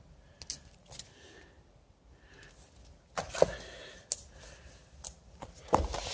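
Comic books being handled and shuffled: a few faint taps and clicks, then a longer rustle near the end.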